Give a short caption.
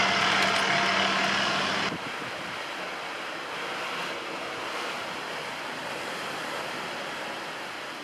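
Heavy excavator working, its engine running with a steady low tone and grows louder while the machine works.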